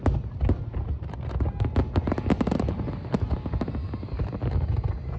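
Aerial fireworks going off in quick succession: many sharp bangs and crackling shell bursts over a steady low rumble, thickest about one and a half to two and a half seconds in.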